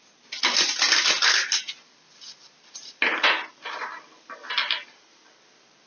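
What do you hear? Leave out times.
Tarot deck being shuffled by hand: short bursts of card rustling and clicking.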